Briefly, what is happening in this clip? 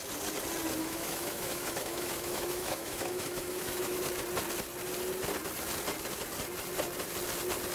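Blendtec Total Blender running at top speed and smashing an Xbox 360 Kinect sensor.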